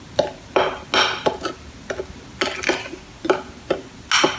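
Metal teaspoon clinking and scraping against a small glass bowl while stirring food colouring into thick meringue: a run of irregular light clicks, the loudest about a second in and near the end.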